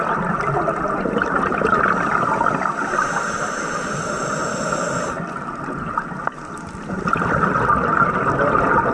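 Moving water: a steady, noisy rush and splash that dips briefly about six seconds in.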